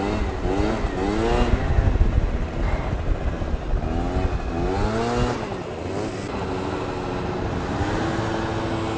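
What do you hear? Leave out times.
Small two-stroke scooter engines revving hard, their pitch sweeping up and falling back over and over as the throttle is opened and closed.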